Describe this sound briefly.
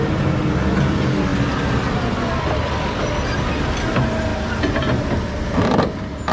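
Truck engine running as the rig moves off.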